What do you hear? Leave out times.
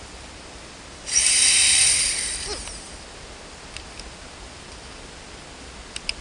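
Corded electric drill boring holes through PVC pipe, five separate runs of a high-pitched whine.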